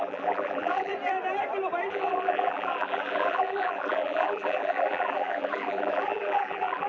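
A large crowd of people talking at once: a steady, dense hubbub of many overlapping voices, with no single speaker standing out.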